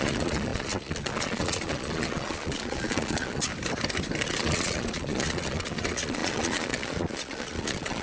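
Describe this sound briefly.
Mountain bike riding fast down a dirt forest trail, heard from a camera mounted on the bike: a steady rush of tyre noise and wind on the microphone, with frequent clicks, rattles and knocks from the bike going over bumps and roots.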